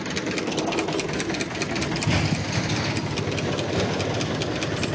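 An engine running steadily at idle with a fast, even pulse.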